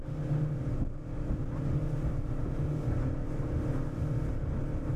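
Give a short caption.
A small motorboat's engine running steadily under way, with water rushing past the hull and wind on the microphone.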